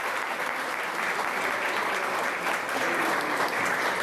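Audience applauding steadily, a dense patter of many people clapping at once.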